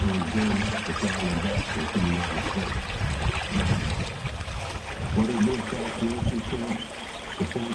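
Water pouring out of a corrugated metal culvert into a lagoon: a steady trickling rush with low, wavering gurgles.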